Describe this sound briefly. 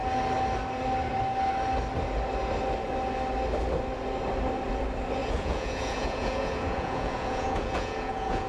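Hankai Mo351 tram's nose-suspended (tsurikake) traction motors whining steadily with gear hum while running, over a low rumble of wheels on rail, with clicks of the wheels crossing rail joints.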